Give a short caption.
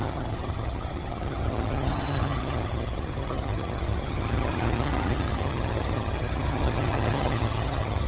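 Caterpillar 950C wheel loader's diesel engine running with a deep rumble, its loudness swelling and easing several times.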